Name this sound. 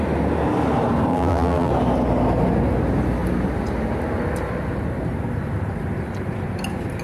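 cutlery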